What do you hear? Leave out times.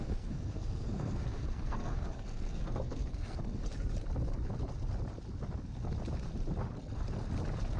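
Wind buffeting the microphone of a camera on an electric mountain bike ridden along a rough trail, with frequent short knocks and rattles from the bike and tyres going over bumps.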